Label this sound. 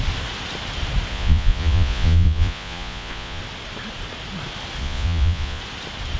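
wind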